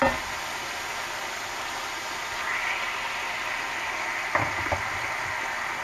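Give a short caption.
Eggs sizzling in country-ham grease in a cast-iron skillet.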